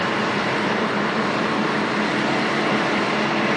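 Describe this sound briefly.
Terex TS-14B scraper's twin Detroit Diesel 4-71 two-stroke engines working, a steady heavy diesel drone.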